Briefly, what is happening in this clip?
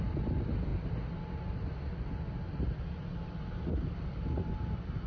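Steady low rumble of the car ferry Ishikari under way, with wind gusting on the microphone on the open deck.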